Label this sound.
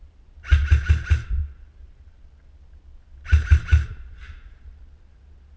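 airsoft gun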